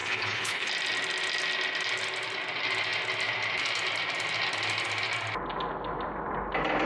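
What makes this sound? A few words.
marbles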